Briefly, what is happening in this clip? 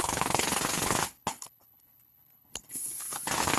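Air-driven palm nailer hammering rapidly on a seized snap ring in a skid steer's undercarriage hub.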